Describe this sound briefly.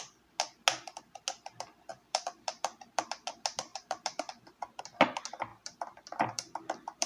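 A spoon stirring a drink in a tall drinking glass, clinking quickly and repeatedly against the glass's sides.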